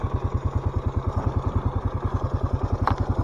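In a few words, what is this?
motorcycle engine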